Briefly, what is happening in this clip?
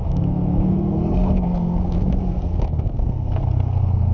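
Subaru WRX STI's turbocharged flat-four engine heard from inside the cabin, driven hard.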